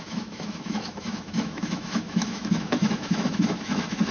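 Handling noise from the wooden SquareOff chessboard as it is tilted and the black lock disc on its underside is twisted anticlockwise: irregular rubbing with a few light clicks and knocks.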